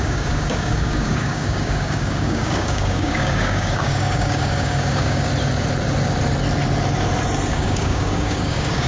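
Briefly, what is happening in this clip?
A machine running steadily, a low engine-like hum with a constant held tone, with a few short knocks over it.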